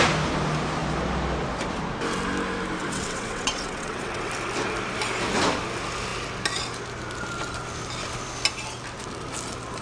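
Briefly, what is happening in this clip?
Garlic chive pockets sizzling as they pan-fry in a wide flat pan, with scattered sharp clinks of metal tongs against the pan as they are turned and stood up in a row.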